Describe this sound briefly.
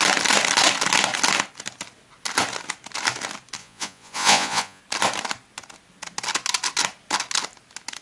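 Plastic 3x3 Rubik's cube being turned fast by hand.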